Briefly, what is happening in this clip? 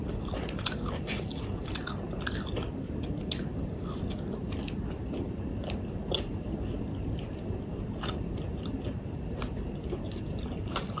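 A person eating rice and chicken curry by hand, with close-miked chewing and many short, sharp wet mouth clicks at irregular intervals.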